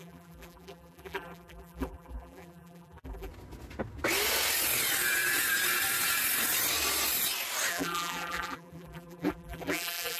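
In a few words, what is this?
power saw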